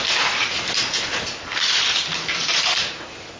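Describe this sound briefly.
Stiff paper sheets rustling and crinkling over bedding in a rapid run of scrapes.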